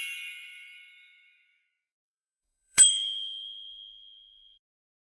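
A shimmering chime of many high tones fading away over a second or two, then about three seconds in a single sharp bell ding whose one high tone rings on and fades over about two seconds.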